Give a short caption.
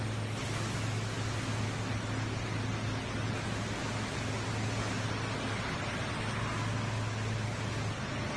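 PE film recycling and washing line running: a steady, loud machinery din of electric motors and conveyors with a strong low hum.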